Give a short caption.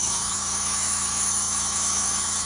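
Airbrush spraying thinned acrylic primer, a steady hiss of air and paint.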